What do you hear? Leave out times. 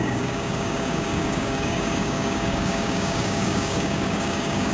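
Hartford CNC machining center running.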